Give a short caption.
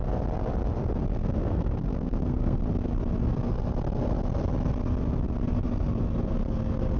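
KTM Duke 390's single-cylinder engine running steadily while riding, its pitch drifting gently up and down, over a dense low rumble.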